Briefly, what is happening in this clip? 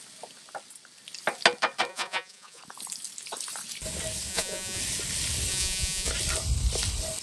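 Diced onion, carrot and celery sizzling in a cast-iron Dutch oven as they are stirred.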